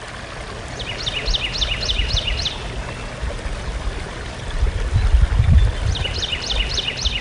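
A songbird sings two phrases, each a quick run of about seven down-slurred whistled notes, over a steady background hiss with low rumbles near the middle.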